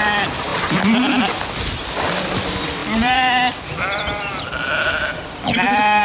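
Zwartbles sheep bleating, about six calls one after another, the loudest about five and a half seconds in.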